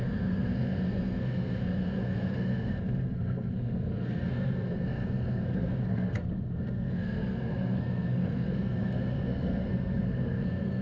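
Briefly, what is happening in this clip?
A motor vehicle's engine running loud and steady, with no clear revving or pauses.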